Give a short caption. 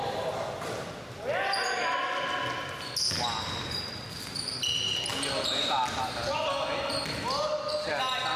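A basketball dribbled and bouncing on a hardwood gym floor during a game, with voices calling out across the court, all echoing in a large sports hall.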